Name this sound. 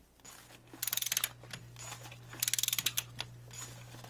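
ratchet wrench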